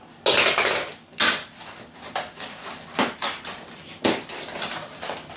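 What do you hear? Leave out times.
A small cardboard box being cut and torn open by hand: irregular bursts of cardboard scraping and tearing, with a few sharper knocks.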